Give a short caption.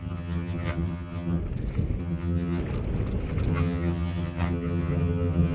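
Wind buffeting the microphone of a mountain bike descending a dirt singletrack, over a steady rumble of the tyres on the trail, with scattered sharp clicks and rattles from the bike.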